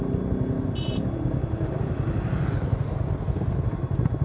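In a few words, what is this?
motorcycle engine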